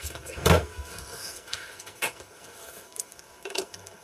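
Handling noise on a wooden table: one sharp knock a little under a second in, a lighter click past two seconds, and a few faint ticks near the end.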